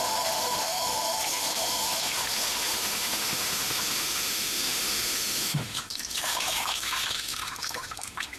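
Kitchen tap running into a stainless steel sink while a coffee-stained cotton dress is rubbed under the stream. The water stops abruptly about six seconds in, followed by the wet fabric being squeezed and handled over the sink, fading out.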